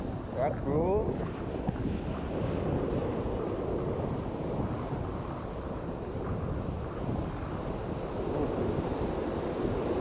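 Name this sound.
ocean surf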